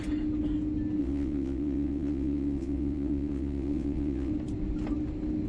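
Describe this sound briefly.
Airliner cabin noise inside an Airbus A320neo: a steady low rumble.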